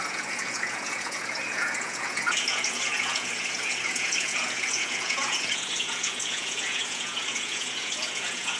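Steady rush of running water, its hiss brightening about two and a half seconds in.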